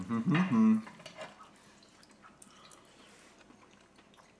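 A man humming a drawn-out "mmm" in enjoyment of the food, then faint scattered clicks of forks against ceramic bowls and small wet eating sounds.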